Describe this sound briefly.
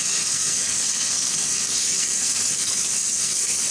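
Olive oil sizzling in a pot on a gas stove.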